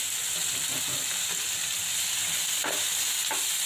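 Chopped onion and capsicum sizzling in hot oil in a frying pan, with a spatula stirring them; a few sharper scraping strokes of the spatula come near the end.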